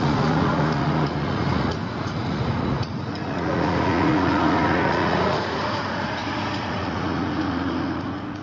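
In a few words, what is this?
chisel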